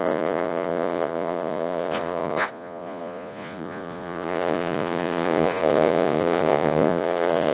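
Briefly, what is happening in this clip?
Skateboard wheels rolling over asphalt in a steady rumbling hiss.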